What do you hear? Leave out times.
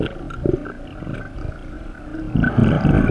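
Scuba diver breathing through a regulator underwater: a low rumble of exhaled bubbles.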